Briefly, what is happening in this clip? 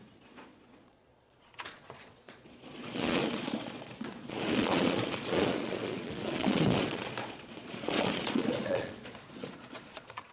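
Plastic ball-pit balls clattering and rustling against each other in repeated bursts, stirred up as a capuchin monkey is swung and lands among a room full of them.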